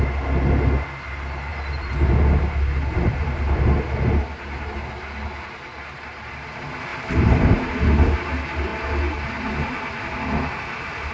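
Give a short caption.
Ride noise inside a moving open-sided rickshaw: the vehicle running along the road.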